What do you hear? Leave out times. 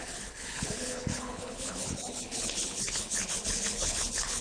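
Wax crayon rubbed fast back and forth over paper laid on a leaf, a continuous run of rapid rubbing strokes.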